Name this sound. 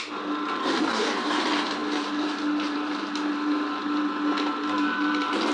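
juicer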